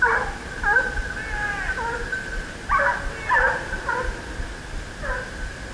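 Hunting hounds baying faintly, a handful of short falling calls, some overlapping, as the pack works through the wood.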